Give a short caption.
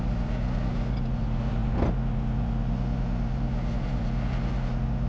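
Steady engine drone with a few sharp knocks or clanks scattered through it.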